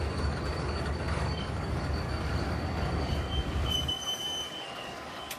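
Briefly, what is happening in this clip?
Freight train rolling past close by: a heavy low rumble of wagon wheels on the rails, with thin high-pitched wheel squeals coming and going.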